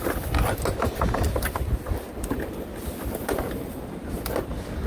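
Scattered plastic clicks and light rattles as wiring clips and cable connectors are unpopped behind a BMW F30 door card, the sharpest click about a second in and another a little past three seconds.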